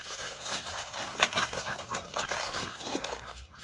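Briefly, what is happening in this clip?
Hunting dog panting at close range while moving through undergrowth, with irregular crackling and rustling of dry leaves and brush underfoot.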